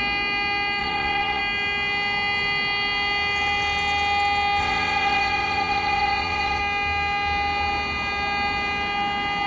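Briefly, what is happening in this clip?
Civil air-defence siren sounding one long steady tone at a fixed pitch, swelling and fading slightly in loudness, over the low noise of street traffic. It is the annual September 18 air-raid siren sounded across Chinese cities in memory of the 1931 Mukden Incident.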